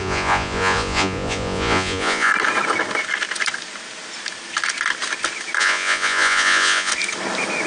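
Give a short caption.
Scattered clicks, scrapes and plastic rattles of a screwdriver working the last fasteners out of a car's plastic undertray.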